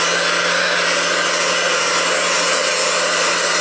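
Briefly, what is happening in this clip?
Right angle grinder with a grit-40 zirconia flap disc running steadily under load, grinding rust and mill scale off steel.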